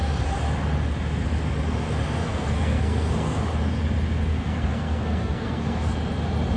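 Steady low outdoor rumble without distinct events.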